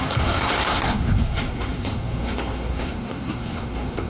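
Paper fast-food bag rustling briefly as a hand pulls out a french fry, fading after about a second into near silence with a few faint ticks.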